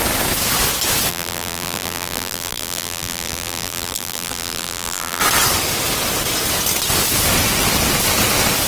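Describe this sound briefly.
Welding on a steel car wheel arch: a steady hiss with scattered sharp clicks.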